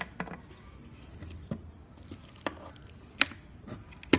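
About six sharp, irregular clicks and knocks of the plastic speaker housing and its parts being handled on a wooden tabletop, the two loudest near the end.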